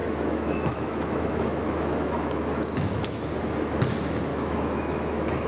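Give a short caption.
Indoor basketball gym: balls bouncing and knocking on the hardwood floor and backboard, with short sneaker squeaks, over a steady din of voices in a large echoing hall.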